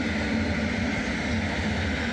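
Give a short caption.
Electric multiple unit passenger train passing close by: the sound builds to a steady whine over a deep rumble.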